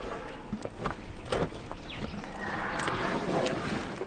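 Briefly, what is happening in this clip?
African elephant's tusk gouging and scraping bark off a tree trunk: irregular cracks and snaps of splitting wood.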